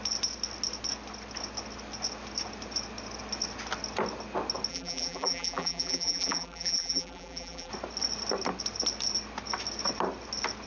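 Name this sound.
kitten paws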